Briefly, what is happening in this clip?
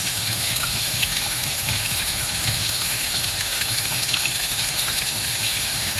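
Small waterfall trickling and spattering in thin streams and drops over wet shale ledges.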